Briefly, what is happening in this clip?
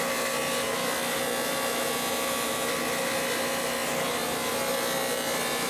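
Corded electric hair clippers running with a steady buzz as they are worked over the scalp, shaving the head down to stubble.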